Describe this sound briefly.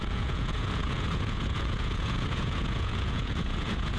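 Heavy wind noise buffeting a suction-cup-mounted onboard camera in an open-cockpit 1984 Royale S2 sports racer at racing speed, over its Ford 2.0-litre four-cylinder engine climbing through the revs several times and dropping back at each upshift or lift.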